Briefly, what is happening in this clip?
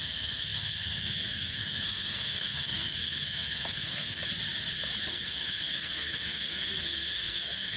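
Steady, high-pitched chorus of insects droning without a break.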